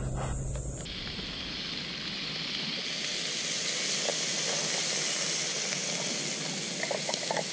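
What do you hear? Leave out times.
Beef steak sizzling in a square cast-iron skillet over a wood-fire grill.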